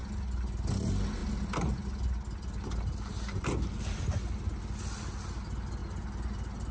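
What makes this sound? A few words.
car engine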